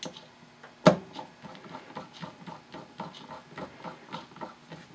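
A screwdriver turning a screw in the steel frame of an 1851 Colt Navy revolver: a sharp metal click about a second in, then a run of light ticks and scrapes, a few a second, as the screw is driven.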